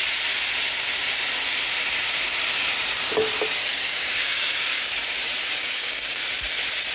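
Blended tomato, onion and garlic sauce poured into a hot frying pan of browned rice, sizzling steadily as the liquid hits the oil and boils off in steam. This is the stage where the liquid goes into the toasted rice.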